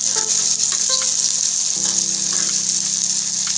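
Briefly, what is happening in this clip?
Chopped onions frying in oil in a steel kadai, a steady sizzle as they are stirred with a spatula.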